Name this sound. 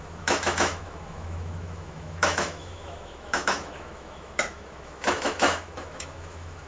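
pots and pans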